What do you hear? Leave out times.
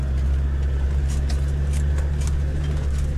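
Land Rover Discovery 2 Td5's five-cylinder turbodiesel engine droning steadily at low revs, heard from inside the cabin while crawling over a rough track.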